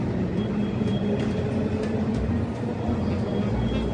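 Steady low rumble of background ambience inside a large church hall, with faint distant voices now and then.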